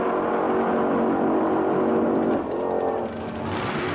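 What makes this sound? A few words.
drag car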